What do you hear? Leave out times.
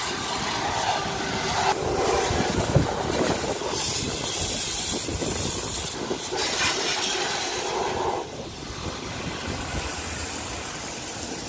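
Water jetting from a hose onto a car's body and windscreen, a hissing, splashing spray that swells and fades as the stream moves over the panels.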